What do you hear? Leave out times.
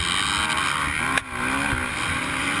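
Motocross dirt bike engine at race pace, ridden on track, revving up and down as the rider works the throttle and gears.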